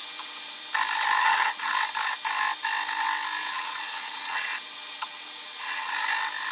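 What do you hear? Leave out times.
Lathe tool cutting a wooden hammer-handle blank mounted off-centre for offset turning, spinning at 750 RPM.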